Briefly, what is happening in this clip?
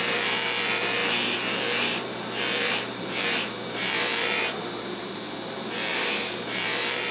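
Electric bench power tool humming steadily.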